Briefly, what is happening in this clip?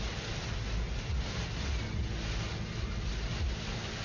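Heavy rain and storm-force wind against a moving car, heard from inside the cabin as a steady rushing hiss.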